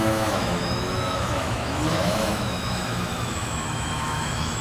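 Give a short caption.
Small electric RC aerobatic plane's motor and propeller whining, the pitch rising and falling again and again as the throttle is worked through hovering and climbing manoeuvres.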